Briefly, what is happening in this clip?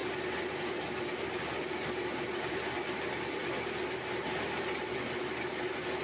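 Zoomlion tracked combine harvester running at work while cutting paddy, heard close up from the operator's seat: a loud, even mechanical drone of engine and machinery that holds steady throughout.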